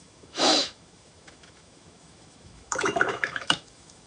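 A short sniff near the start, then a paintbrush swished and tapped in a glass jar of rinse water about three seconds in, with a run of small clinks and splashes against the glass.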